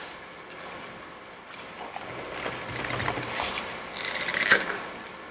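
Metal screw lid being twisted on a glass jar of pickled okra: a quick run of grinding clicks about four and a half seconds in, the loudest sound, after softer handling noise.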